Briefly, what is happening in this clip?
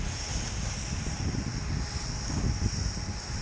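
Wind buffeting the microphone of a camera moving fast downhill, with the hiss and scrape of sliding over packed snow.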